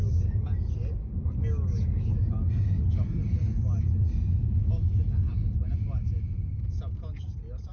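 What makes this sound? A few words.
car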